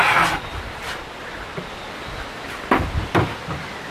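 Handling sounds as attachments are unfastened from a home-made angle-grinder stand: a brief scraping or rustling at the start, then two sharp knocks about half a second apart a little after two and a half seconds in.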